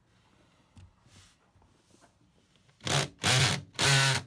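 Cordless drill with a hole saw cutting into vinyl plank flooring, run in three short bursts of the trigger starting about three seconds in. The motor whines at a steady pitch in each burst. Before the bursts there is only faint rubbing and handling.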